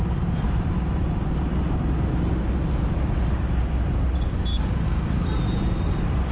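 Steady city traffic and road noise from a drive, dominated by a constant low rumble of engine and tyres.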